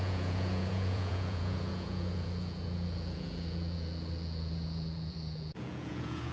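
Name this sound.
truck engine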